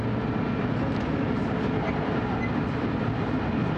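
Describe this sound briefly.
Steady running noise of an E4 series Max double-deck Shinkansen at speed, heard inside the carriage: an even low rumble of wheels and running gear with a few faint ticks.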